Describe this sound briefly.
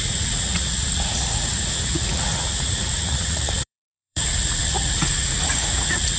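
Steady high drone of forest insects with a few faint chirps scattered through it.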